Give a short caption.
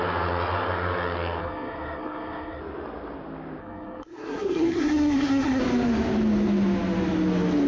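Superbike racing motorcycles on track.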